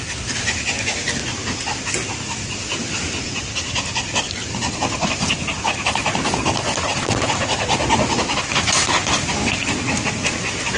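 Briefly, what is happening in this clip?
A dog panting in quick, short breaths, a few of them louder.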